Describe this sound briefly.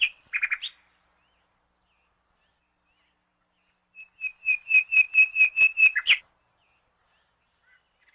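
A small bird chirping in three bouts of quick repeated chirps.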